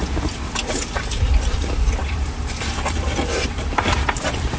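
Close-up chewing and wet mouth smacks and clicks from people eating a saucy birria burger, over a low steady hum.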